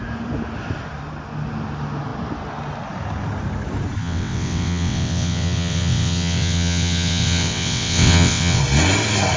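Ford Ranger 3.2 five-cylinder turbodiesel running through a straight-through exhaust. It drones steadily and grows louder as the pickup pulls up, then is revved in several quick blips near the end, the pitch rising and falling.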